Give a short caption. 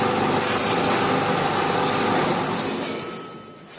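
The electric hydraulic pump of a 2000 kN compression testing machine runs steadily, with a hum of several held tones, as it loads a concrete cube.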